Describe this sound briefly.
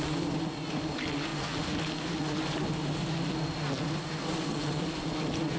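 A dense swarm of wild honeybees buzzing in a steady, unbroken drone, as colonies are disturbed during the honey harvest.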